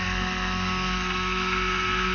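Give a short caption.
Hirobo Eagle radio-controlled helicopter's small glow-fuel engine and rotor running steadily in a low hover, a high-pitched whine whose pitch shifts slightly a few times as the throttle changes.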